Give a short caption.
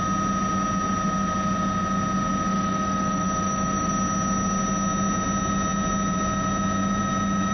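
Steady helicopter drone heard over the aerial camera feed: a constant high turbine whine made of several fixed tones, over a low hum and an even hiss.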